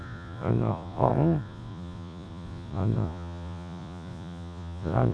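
A man speaking in short phrases, with pauses between them, over a steady low background hum.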